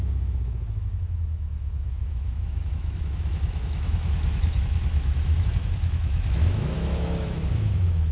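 Air-cooled Volkswagen engine idling with a steady, pulsing low rumble, given one quick rev up and back down about six and a half seconds in.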